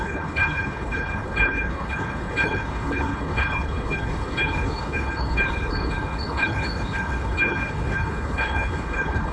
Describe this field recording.
Trains stop at Braník Station 4 times per hour - not so often. But on every occasion they are accompanied by the level crossing bell ringing when the barriers descend to stop the traffic. They stop ringing immediately after the train has passed. Traffic starts again.